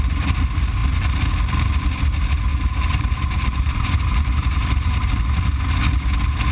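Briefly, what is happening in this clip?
Motorcycle cruising at steady speed: a constant low engine rumble mixed with wind rushing over a bike-mounted microphone.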